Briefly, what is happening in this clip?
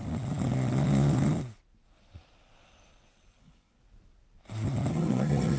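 A dog snoring while asleep: two long, loud snores.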